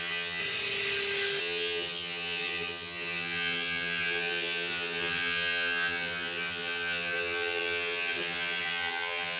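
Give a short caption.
CNC router spindle running with a steady whine while its bit drills a series of holes in an acrylic sheet.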